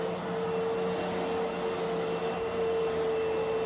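Fantom Fury bagless upright vacuum cleaner running steadily on carpet: a constant motor whine over the rush of suction.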